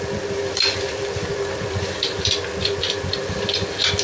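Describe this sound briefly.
Metal tools clinking and scraping against the Rieju 125's front brake caliper as the piston is levered back into its bore, in scattered sharp clicks with short pauses between. A steady hum runs underneath.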